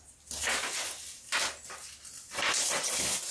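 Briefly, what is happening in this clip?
Kitchen knife being worked on a whetstone: short, irregular scraping and rubbing strokes.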